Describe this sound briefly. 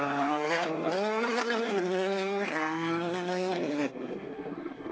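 Rally car engines at full throttle, revving high with quick gear changes that step the pitch up and down.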